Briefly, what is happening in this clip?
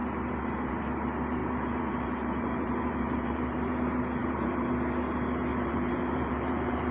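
Heavy diesel road machinery running steadily: a motor grader working a gravel base course, with road rollers nearby. A constant high-pitched whine sits over the low engine drone.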